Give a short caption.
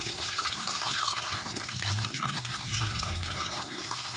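Water steadily bubbling and trickling in a black tank pond, where an air line feeds bubbles into the water.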